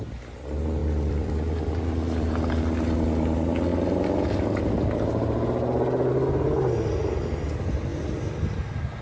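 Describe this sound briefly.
Engine of a 2020 Shelby GT500, a supercharged V8, running at low speed as the car is driven off the transporter.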